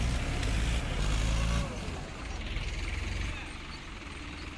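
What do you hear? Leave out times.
Tractor diesel engines working under load in deep, waterlogged paddy mud: a heavy, low engine running that changes abruptly between shots.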